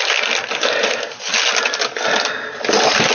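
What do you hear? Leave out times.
Clear plastic bag around plastic model-kit sprues crinkling and crackling as hands handle it.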